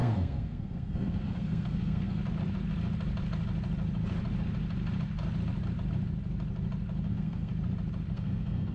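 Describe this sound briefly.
Motorcycle engine.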